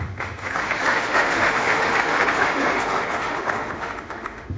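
Audience clapping, building up in the first second, holding steady, then dying away near the end.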